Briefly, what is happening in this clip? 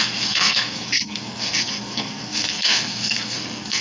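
Hands handling a plastic action figure and its clear plastic blister packaging: irregular crinkles and clicks.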